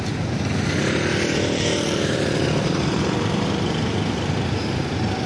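Hitachi diesel-electric locomotive no. 4512 drawing a passenger train slowly into a station: a steady low engine rumble that swells for a couple of seconds about half a second in, then settles. Near the end a thin high squeal begins as the train slows to stop.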